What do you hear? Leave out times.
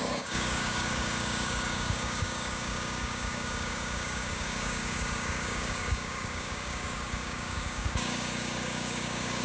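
Road traffic and a small engine running steadily.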